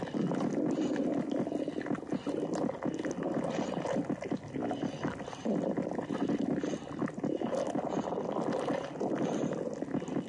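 Stomach gurgling: wet, bubbling digestive sounds full of small pops, swelling and easing in waves.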